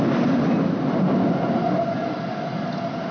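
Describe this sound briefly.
Osaka Metro Midosuji Line train running, heard from inside the passenger car.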